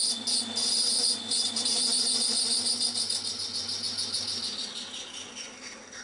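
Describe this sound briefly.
Atlas 10 metal lathe turning a metal bar, giving a steady high-pitched whine with a rapid chattering flutter.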